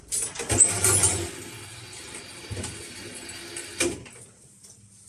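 Sawmill carriage machinery running under a heavy sugi log as it is positioned, with loud clanks and knocks about a half, two and a half and four seconds in over a steady low hum. The noise drops away near the end, leaving only the hum.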